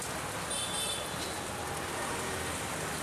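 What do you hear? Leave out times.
Dosas sizzling on a hot flat griddle, a steady hiss, with low street-traffic rumble underneath.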